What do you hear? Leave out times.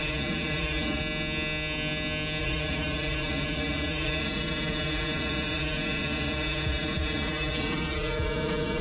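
Electric permanent-makeup machine pen running steadily as its needle works into the eyebrow skin for microshading.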